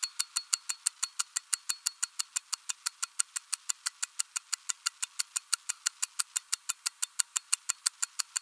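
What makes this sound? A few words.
watch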